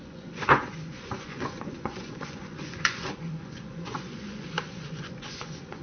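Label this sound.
paper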